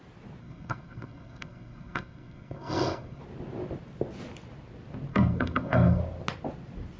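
Hands weeding heat transfer vinyl: the clear plastic carrier sheet and peeled vinyl scraps crinkle and rustle, with scattered small clicks and taps. A brief swish comes about two and a half seconds in, and the loudest crinkling handling, with some thumps, about five and a half seconds in.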